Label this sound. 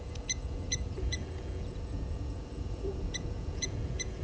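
animal call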